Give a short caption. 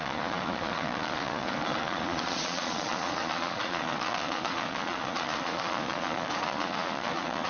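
New York City Subway train running into an elevated station and rolling past close by, its wheels rumbling and rattling on the elevated track.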